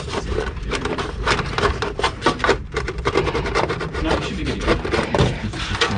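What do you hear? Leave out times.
Plastic air shroud and metal drive cage inside a Dell Precision 7920 workstation tower being handled and pushed into place: a string of sharp plastic clicks and knocks with rubbing and scraping against the steel chassis.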